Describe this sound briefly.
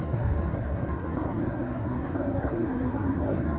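Bus running on the road, heard from inside the passenger cabin: a steady low engine and road rumble, with a drivetrain tone that slowly falls in pitch as the revs drop.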